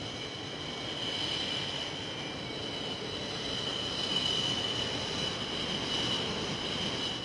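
MiG-31's twin Soloviev D-30F6 turbofan engines running at taxi power as the interceptor rolls along the runway: a steady high turbine whine over a jet rush. It cuts off suddenly near the end.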